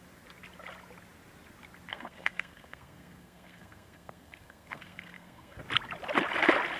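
A hooked bass splashing and thrashing at the water's surface beside a kayak, in a few short splashes, with the loudest and longest burst of splashing about five and a half to six and a half seconds in.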